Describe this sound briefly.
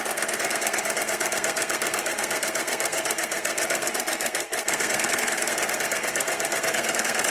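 Stuart triple expansion model engine running fast on compressed air in compound mode, a rapid even beat of exhaust puffs and valve-gear clatter.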